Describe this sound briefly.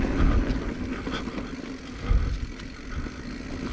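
Giant Trance X 29 mountain bike riding down a dirt trail: a continuous rumble of tyres and wind with a steady hum underneath, broken by frequent sharp knocks and rattles as the bike goes over bumps.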